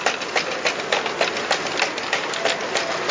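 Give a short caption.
Plastic shopping cart being pushed across a tile floor.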